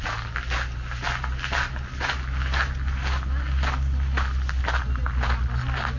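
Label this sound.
footsteps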